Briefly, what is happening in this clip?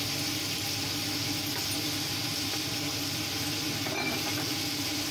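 Chicken pieces sizzling in a hot wok while a metal spatula stirs them, with a few sharp clinks of the spatula against the pan and a steady hum underneath.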